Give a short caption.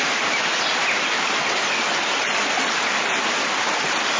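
Shallow rocky stream running with a steady rush of water.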